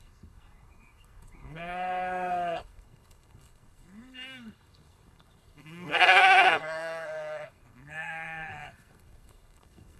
Sheep Lambs Rhos Wales 7pm April 1
Every evening on our stay at this sheep farm, the sheep and their lambs would gather by the fence near to us. It was raining heavily and there was some wind. Recorded on a H4N Pro.
field-recording, Ambiance, Countryside, ambient, spring, lambs, field